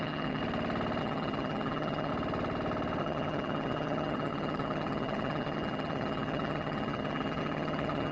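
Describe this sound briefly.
Wooden boat's engine running steadily under way, with a steady high whine over its drone.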